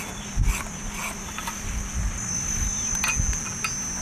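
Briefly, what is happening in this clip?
Power grinder's abrasive disc grinding the edge of a piece of scrap steel channel.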